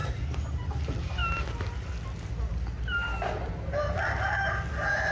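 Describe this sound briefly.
Animal calls.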